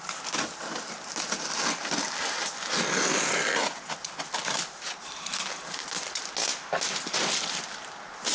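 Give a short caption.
Self-adhesive ice-and-water-shield roofing membrane and its plastic film being handled on the ground, crinkling and crackling in irregular sharp bursts.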